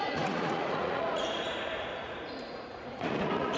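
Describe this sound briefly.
Handball game in a large, echoing sports hall: voices shouting and calling out over the handball bouncing on the wooden floor.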